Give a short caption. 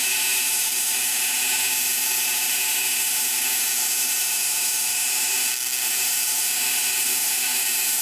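AC TIG welding arc on aluminum: a steady electric buzz with a hiss over it.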